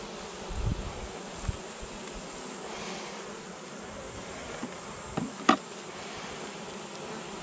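Honeybees from an opened Saskatraz colony buzzing around the hive in a steady hum, with a short sharp knock just before five and a half seconds in.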